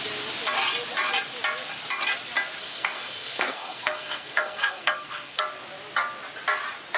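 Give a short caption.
Minced meat frying in oil on a large flat iron griddle (tawa), sizzling steadily.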